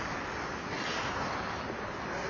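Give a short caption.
Ice hockey rink noise during play: a steady rush of skates on the ice.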